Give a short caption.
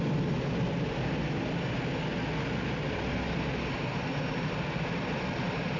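Jet airliner engines running steadily, a continuous loud rushing noise with a low steady hum and a faint high whine.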